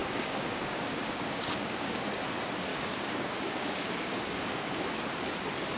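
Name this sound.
stream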